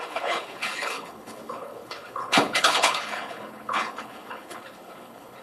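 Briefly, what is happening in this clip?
Metal-framed solar panel being picked up and turned over on a glass tabletop: handling scrapes and clatters.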